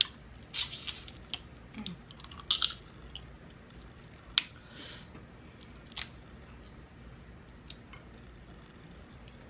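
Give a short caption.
Close-up eating sounds of crab from a seafood boil.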